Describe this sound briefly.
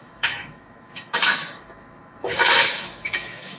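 A man's breaths and sniffs close to the microphone.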